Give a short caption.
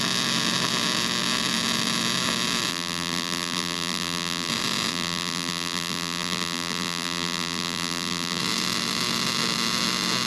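Electric arc welding on steel plate: a steady crackling hiss with a low machine hum underneath.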